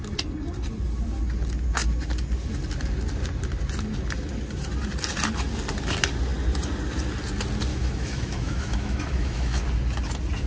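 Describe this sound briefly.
Aluminium foil wrapper of a toasted sandwich being unfolded and peeled open by hand.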